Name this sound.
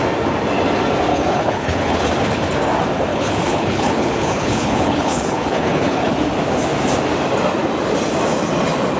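freight train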